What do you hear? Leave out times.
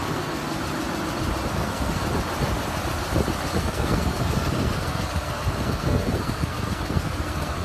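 John Deere 6930 tractor's six-cylinder diesel engine idling steadily, with no revving.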